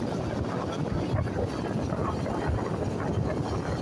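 Steady engine and road noise from a vehicle travelling along a road, heard from on board, with wind rumbling on the microphone.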